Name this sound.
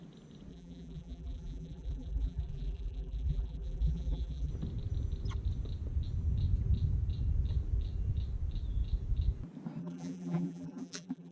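wind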